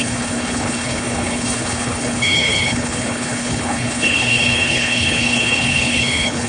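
Fax machine's line speaker sounding call-progress tones while it dials out: a high, two-note tone lasting about two seconds that ends just after the start and comes back about 4 s in, with a short single beep about 2.5 s in and another near the end. A steady low hum runs underneath.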